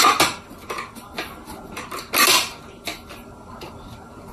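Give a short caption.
Several sharp clacks and rustles as the magnetic side covers are snapped onto the metal frame of a Secretlab Titan Evo gaming chair's backrest.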